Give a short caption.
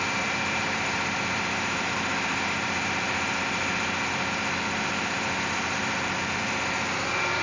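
John Deere tractor's diesel engine running steadily, with a thin high whine over it that comes and goes.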